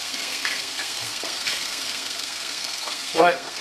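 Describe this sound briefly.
Food sizzling steadily on an electric barbecue hotplate.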